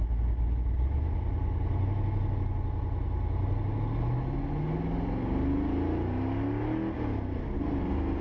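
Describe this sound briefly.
1965 Mustang fastback's 392 stroker V8 pulling the car along the road.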